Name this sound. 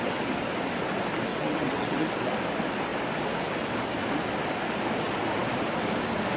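stream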